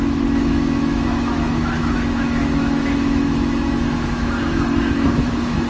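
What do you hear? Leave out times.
Steady low hum of the berthed 14,125-ton car ferry Lavender's machinery running, a constant drone of a few fixed tones over a deeper rumble.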